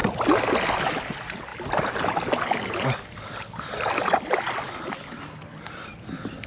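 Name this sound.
fish splashing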